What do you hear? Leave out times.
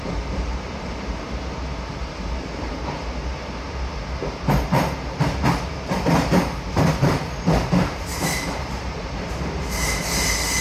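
DART 8510 class electric train running, heard from inside the carriage: a steady low rumble.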